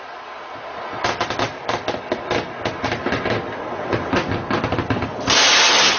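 Shipboard machine-gun fire: rapid shots in uneven bursts starting about a second in, followed near the end by a louder blast of noise lasting over half a second.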